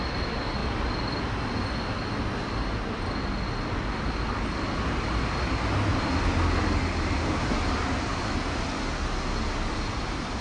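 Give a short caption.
Steady roadside traffic hum.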